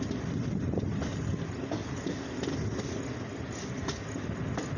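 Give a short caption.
Passenger train running at speed, heard from the open coach doorway: a steady rumble of wheels on rail, with scattered sharp clicks as the wheels pass over rail joints.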